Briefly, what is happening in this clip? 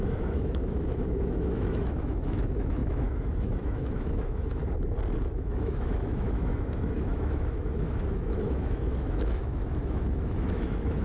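Steady wind buffeting on a handlebar-mounted GoPro's microphone as a road bike rides at speed, with scattered sharp clicks and knocks from the road through the bike.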